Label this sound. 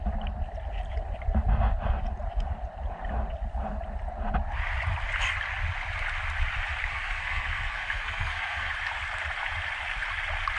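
river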